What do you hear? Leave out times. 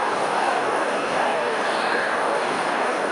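Steady rush of moving water, lapping and splashing.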